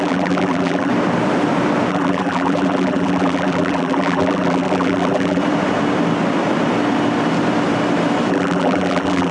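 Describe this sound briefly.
JR West 500 Series Shinkansen standing at the platform with a steady running noise.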